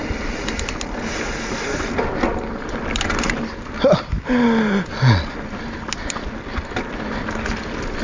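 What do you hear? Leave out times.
Mountain bike rolling along a dirt singletrack trail: steady tyre noise with frequent rattles and knocks from the bike going over bumps.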